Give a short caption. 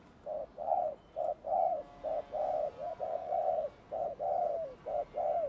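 Spotted dove giving its 'gù' bowing coo: short, low coos in quick runs.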